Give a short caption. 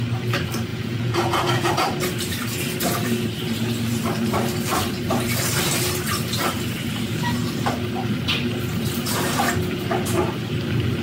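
Pot of coconut-based fish curry heating towards a simmer, its surface popping and crackling in irregular small clicks, over a low steady hum.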